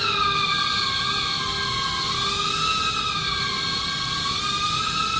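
KingKong Tiny 7 tiny whoop quadcopter's brushed motors and triple-blade propellers whining in flight. The whine wavers slowly up and down in pitch with the throttle.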